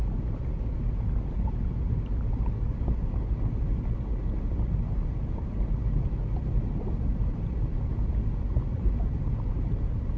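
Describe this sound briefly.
Steady, deep underwater rumble: a continuous low noise with no breaks, and a few faint small ticks over it.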